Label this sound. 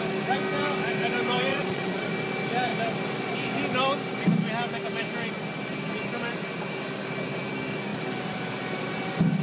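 construction rig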